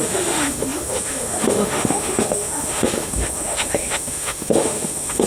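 A soft tennis rally: rackets hitting the soft rubber ball and the ball bouncing on the court make several sharp pops a second or so apart. The loudest pop comes just before the end, followed closely by another.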